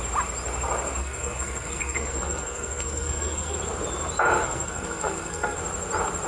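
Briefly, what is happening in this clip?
Outdoor wildlife ambience: a steady high-pitched insect drone.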